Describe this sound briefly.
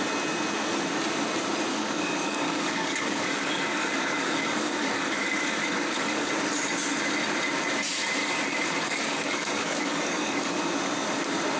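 Butyl rubber extrusion line machinery running: a steady mechanical hum of motors and rollers, with a couple of brief clicks.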